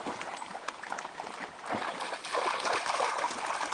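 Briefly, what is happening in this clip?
Dogs wading and splashing in shallow pond water.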